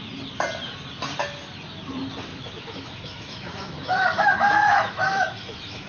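A rooster crowing once about three and a half seconds in: a call of about a second and a half, broken into several notes. It is preceded by two short, sharp sounds about half a second in.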